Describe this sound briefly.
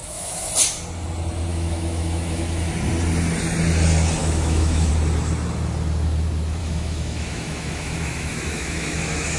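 Road traffic passing: engine rumble and tyre noise swell and fade as vehicles go by.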